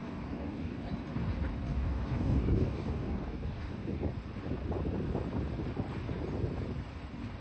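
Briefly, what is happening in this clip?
Demolition excavators working on a building.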